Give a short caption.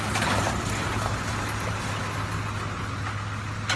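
Large farm diesel engine running steadily with a low hum.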